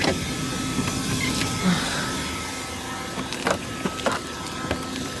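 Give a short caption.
Small Kärcher window vacuum running with a steady whine as it sucks condensation off the inside of the windscreen, with scattered short clicks.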